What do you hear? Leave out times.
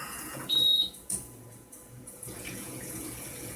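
Window air conditioner switched on.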